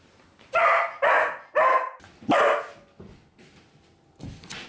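Goldendoodle puppy barking four times in quick succession.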